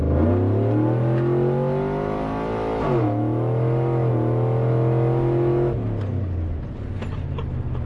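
6.0-litre LS V8 in a Trailblazer under hard acceleration, heard from inside the cabin: the engine note climbs steadily, drops with an upshift about three seconds in, climbs again, then falls away as the throttle is let off about five and a half seconds in.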